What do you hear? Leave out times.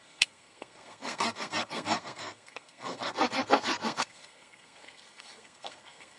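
A dry wooden pole sawn by hand: two short bouts of quick back-and-forth sawing strokes, with a single sharp click before them. After them a faint, evenly pulsing insect chirp.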